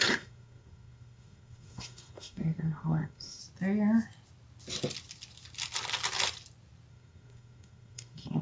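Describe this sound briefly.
Sticker backing and paper being peeled and handled.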